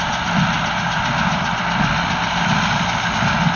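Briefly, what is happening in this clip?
Ford tractor's diesel engine running steadily as it drives a John Deere small square baler.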